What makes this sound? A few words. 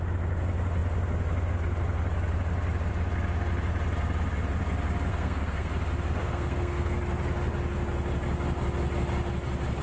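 diesel locomotive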